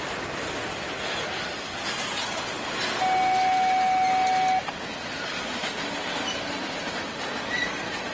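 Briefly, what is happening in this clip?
Freight train's boxcars and tank cars rolling past, steel wheels on rail giving a steady rumble with scattered clicks.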